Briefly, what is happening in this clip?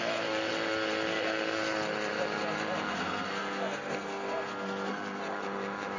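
Electric motor and gear drive of an RC ornithopter giving a steady whine.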